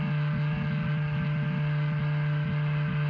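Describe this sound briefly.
A 7-inch FPV quadcopter's four 2808 1300 kV motors and propellers droning at one steady pitch. It is heard close up from the camera mounted on the drone, with wind buffeting the microphone in the low end.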